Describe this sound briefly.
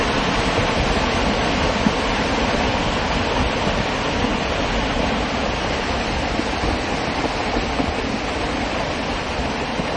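Rockslide: rocks and debris pouring down a steep mountainside in a steady, noisy roar.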